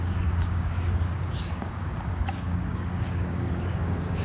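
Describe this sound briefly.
Steady high-pitched insect chorus, an unbroken buzz, with a few faint ticks.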